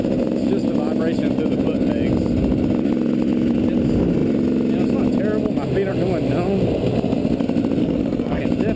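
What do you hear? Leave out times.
2012 KTM 250 XC-W single-cylinder two-stroke dirt bike engine running under way.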